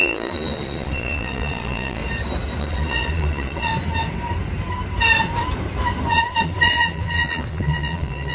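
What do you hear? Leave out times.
A diesel-hauled commuter train pulls into the station.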